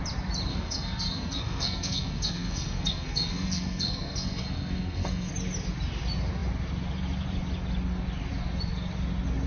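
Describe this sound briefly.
A small songbird calling in quick runs of short, high, falling chirps, several times over, above a steady low rumble.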